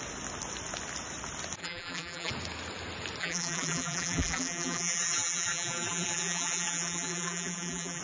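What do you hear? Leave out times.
Spice paste frying in a steel wok with metal spatula scrapes and clatter.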